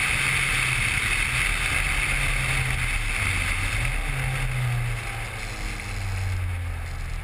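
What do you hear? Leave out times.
Turbocharged Honda Civic at speed on a drag pass, heard through a camera mounted on the outside of the car: a loud, steady rush of wind over the engine.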